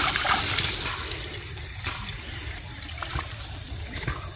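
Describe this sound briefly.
Bare feet wading through a shallow, rocky creek.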